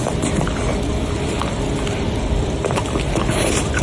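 Shiba Inu puppy licking and chewing a piece of food held between its paws: scattered small wet clicks and smacks over a steady background hiss.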